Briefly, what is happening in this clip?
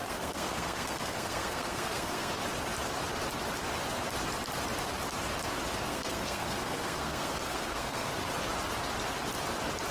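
Steady rain falling, an even hiss with scattered sharper drop ticks.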